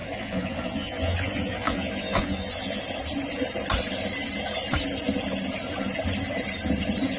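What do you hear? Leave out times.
A series of sharp knocks or strikes, about a dozen at irregular spacing, over a steady hiss.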